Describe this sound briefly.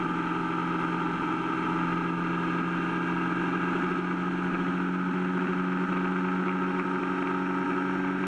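Sport motorcycle engine running steadily at motorway cruising speed under a constant rush of wind noise.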